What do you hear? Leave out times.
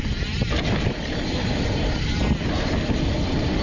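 Wind rushing over the camera microphone and mountain bike tyres rumbling over a dirt trail at speed: a steady, loud rush.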